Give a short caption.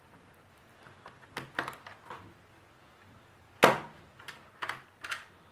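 Hard plastic clicks and knocks from an HP G62 laptop's screen assembly as it is worked loose at its hinges and lifted off the base. About nine short sharp knocks come at irregular intervals.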